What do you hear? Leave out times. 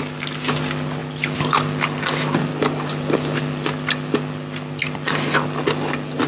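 Close-miked eating of spicy green papaya salad and crisp raw vegetables: irregular sharp crunches and wet chewing.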